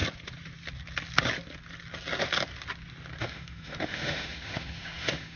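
White packing wrap being torn and pulled off a metal exhaust pipe: irregular crinkling and rustling with scattered crackles, and a sharp click about one and a half seconds in.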